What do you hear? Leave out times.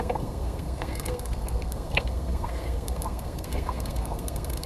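Steady low rumble of wind and water around a fishing kayak.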